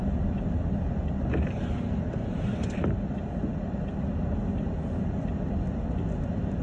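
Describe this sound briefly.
Steady low rumble of a car driving slowly on a snow-covered street, heard from inside the cabin: engine and tyre noise.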